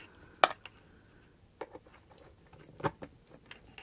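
Scattered clicks and knocks from handling an electric nail drill's handpiece cord and plugging it into the motor socket on the control box, the two loudest a little over half a second in and about three seconds in.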